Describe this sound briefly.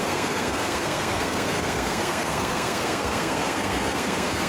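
The Aare river's fast water rushing through the gorge.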